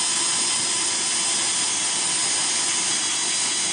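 Cordless drill running at full speed, driving a self-tapping screw into the truck bed's sheet metal: a loud, steady high whine that holds one pitch.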